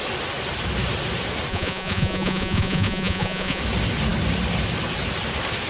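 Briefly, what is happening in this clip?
Steady rain falling, with two low rolls of thunder.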